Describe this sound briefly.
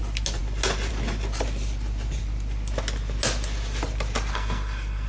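Hands handling the plastic-bottle fuselage and parts of a small RC plane on a work mat: scattered clicks, taps and crinkling plastic.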